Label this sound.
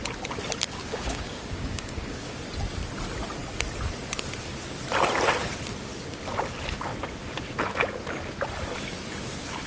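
water splashing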